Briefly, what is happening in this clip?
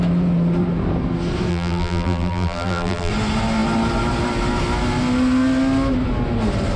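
Race car engine running hard on track, its pitch rising and falling with throttle and gear changes over heavy road and wind noise.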